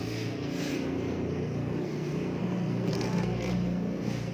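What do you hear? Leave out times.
A motor vehicle engine running.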